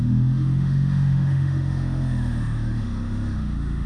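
ATV (quad bike) engine running under throttle as the machine pulls through wet snow, its pitch stepping up just after the start, holding steady, then easing off about three seconds in.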